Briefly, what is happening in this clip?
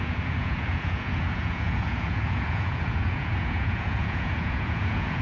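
Steady noise of road traffic, cars and vans running along a multi-lane road, a continuous rumble without separate events.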